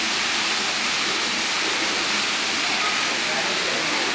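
Storm rainwater pouring steadily through a broken ceiling and splashing onto a flooded tiled floor, a constant rushing sound.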